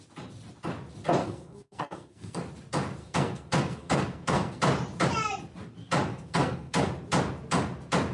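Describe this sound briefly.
Indistinct talking, not picked up as words.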